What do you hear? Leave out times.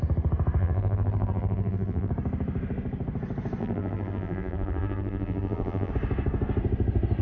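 Loud tandem-rotor helicopter flying overhead, its rotors giving a rapid, steady chopping beat over the engine.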